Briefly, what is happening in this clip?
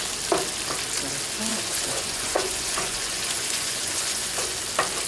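Wooden spatula stirring butterbur stalks in a nonstick frying pan of simmering perilla-seed broth: a steady sizzle, with irregular scrapes and taps of the spatula against the pan.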